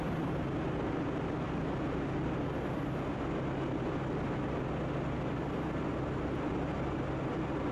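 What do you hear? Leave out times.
Car ferry's diesel engines running, a loud steady drone with a low hum that does not let up.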